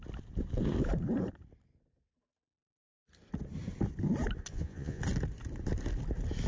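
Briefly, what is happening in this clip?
Close rubbing and bumping of a kayaker shifting his weight and getting up in a plastic sit-inside kayak, heard in two loud stretches.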